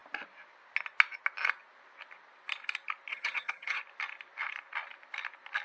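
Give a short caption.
Quick, uneven metallic clicking and ticking from the oil pump and linkage on a Vespa P200E's cast-aluminium carburetor box as they are turned and worked by hand to test the pump.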